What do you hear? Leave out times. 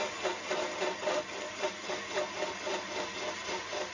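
Compressor opener's cutting blade grinding through the welded collar of a sealed reciprocating compressor's steel shell as the compressor slowly turns, water coolant falling on the blade.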